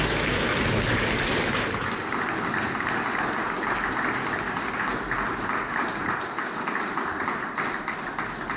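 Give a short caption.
The last piano chord dies away.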